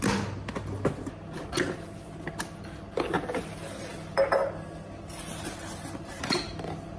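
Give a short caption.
Cardboard boxes being opened and handled, with scattered light knocks and clinks as glass fish bowls are lifted out and set down.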